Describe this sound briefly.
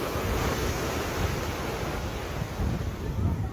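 Ocean surf breaking and washing in over shallow water along the shore, a steady rushing wash, with wind buffeting the microphone.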